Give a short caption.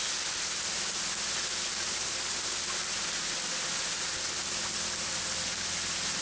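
Heavy rain falling with a steady hiss.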